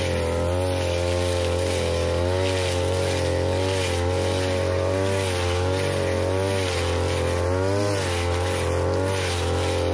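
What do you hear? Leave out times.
A 42cc brush cutter fitted with a metal blade runs at high speed under load.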